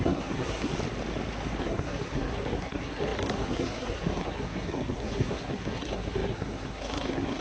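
Steady wind rushing over the microphone with the wash of water as the boat moves along the river, with no distinct paddle strokes standing out.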